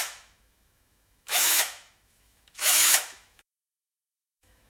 Hitachi DS12DVF3 power screwdriver. Driving fordward and backwards. Shoert drives. Recorded with Zoom H4 handy recorder.
electric, power-tool, skrewdriver